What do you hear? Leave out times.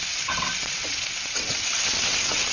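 Crushed garlic and green chilli sizzling in hot mustard oil in a metal kadai, stirred with a spatula.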